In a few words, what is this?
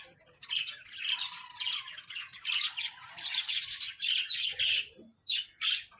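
budgerigar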